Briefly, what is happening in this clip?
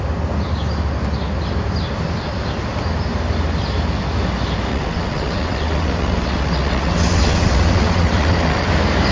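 GWR Turbo diesel multiple unit approaching and drawing into the platform, its engine rumble growing steadily louder.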